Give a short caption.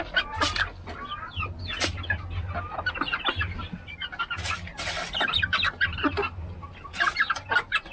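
A small mixed flock of chickens clucking and calling as they feed, with many short sharp clicks among the calls.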